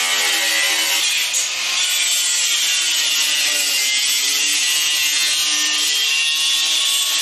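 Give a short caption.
Corded angle grinder with a cut-off wheel cutting through a steel sheet: a steady, loud motor whine over a hiss, its pitch sagging and recovering several times as the wheel bites into the metal.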